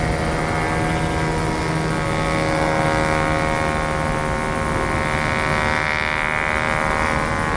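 Distant steady drone of a radio-controlled model Gypsy Moth's motor and propeller in flight, one even hum that swells slightly about six seconds in.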